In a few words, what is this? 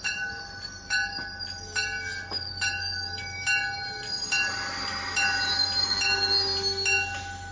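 train bell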